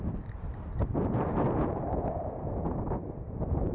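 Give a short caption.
Wind buffeting the microphone of a camera on a moving bicycle, mixed with road and tyre noise.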